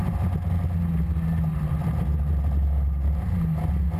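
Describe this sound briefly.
Superkart's 250 cc two-stroke twin-cylinder PVP engine at racing speed.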